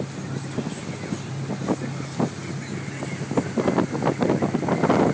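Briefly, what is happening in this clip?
Tigé wakeboard boat's inboard engine running steadily under way, with wind buffeting the microphone and the wake churning behind.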